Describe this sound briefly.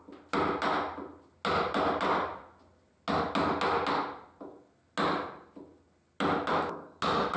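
Round wooden carver's mallet striking the handle of a carving gouge driven into cherry wood: sharp knocks in quick runs of several blows with short pauses between the runs, each blow cutting out a chip.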